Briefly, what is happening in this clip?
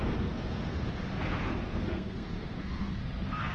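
Loud, steady rush of wind over the microphone of a camera mounted on a hang glider's wing in flight, swelling and easing a little as the airflow shifts.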